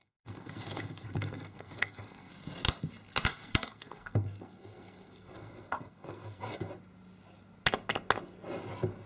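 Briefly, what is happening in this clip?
Handling noises from a 1-litre plastic bottle of engine oil: light knocks and clicks as it is picked up, moved and set down on a wooden table, with the rustle of gloved hands.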